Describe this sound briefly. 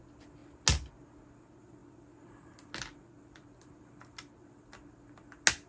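Plastic keycaps clicking onto the keys of a Lenovo Legion 9i gaming laptop keyboard as they are swapped, with clicks from a plastic keycap tray: about fifteen short sharp clicks at irregular intervals, with pauses between.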